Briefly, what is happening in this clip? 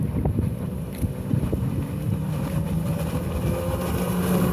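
Small jet-powered catamaran motorboat passing at speed.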